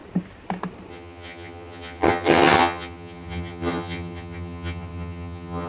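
Metal hand tools being handled on an engine block: a few light clicks, then a sharp metallic clatter about two seconds in. A faint low hum comes in near the end.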